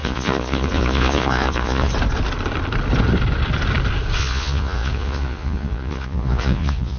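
Mountain bike riding downhill over rocks and then gravel: wind buffeting the microphone in a steady low rumble, tyres rolling over stones, and the bike rattling with scattered sharp knocks.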